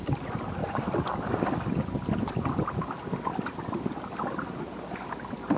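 A wooden paddle stroking the water beside a small outrigger canoe, with irregular splashing and water lapping at the hull. Wind runs on the microphone throughout.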